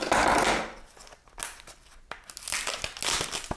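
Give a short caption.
A small cardboard card-game box being cut open with scissors and its wrapper torn off.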